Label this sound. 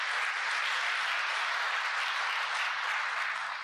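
applause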